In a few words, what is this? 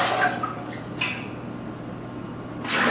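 water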